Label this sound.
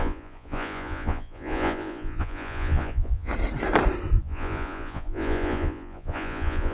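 footsteps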